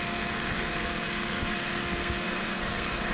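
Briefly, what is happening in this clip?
Steady room tone.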